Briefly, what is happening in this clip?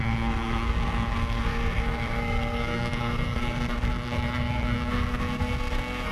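Yamaha RX-King two-stroke single, fitted with a modified stock-style exhaust, running on the road, its note climbing slowly in pitch as the bike gathers speed.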